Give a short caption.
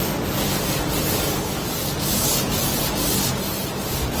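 Hand block sanding: 220-grit sandpaper on a hand sanding block rubbing back and forth over a truck hood coated in high-build primer and guide coat, in steady repeated strokes.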